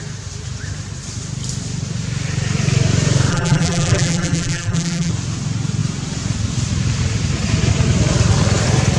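A motor engine running with a low rumble, growing louder about two and a half seconds in and staying loud.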